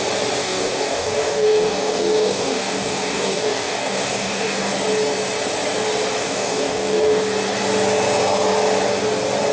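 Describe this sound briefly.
Bissell CleanView 8975 upright vacuum running as it is pushed back and forth over carpet, its motor giving a steady whine under the rush of air and brushroll on the pile.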